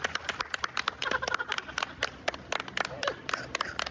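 Several people clapping their hands, the claps quick and uneven, with voices mixed in.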